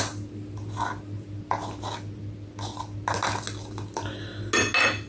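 Light clicks, crackles and knocks of takeaway food and containers being handled while plating up, with a quick run of clicks at the start and a louder crackle about four and a half seconds in.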